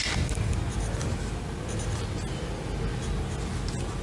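Pencil drawing a line along a ruler on paper: one short scratchy stroke right at the start, then only faint scratching and rubbing.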